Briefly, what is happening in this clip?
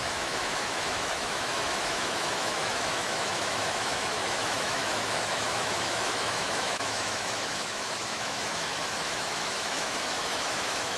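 Heavy rain pouring steadily on palm fronds, a dense, even hiss.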